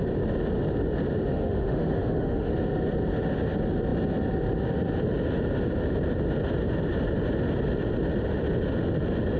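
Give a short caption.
Yamaha MT-10 inline-four motorcycle riding at a steady cruise, its engine drone buried under a loud, steady rush of wind on the camera microphone.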